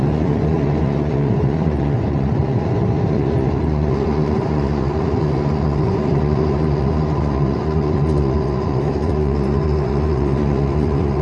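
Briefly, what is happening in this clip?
Steady engine and road noise inside a moving vehicle's cab on the highway, a constant low drone with a steady hum that sinks slightly in pitch.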